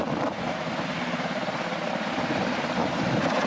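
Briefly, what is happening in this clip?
Rescue helicopter hovering overhead during a winch lift.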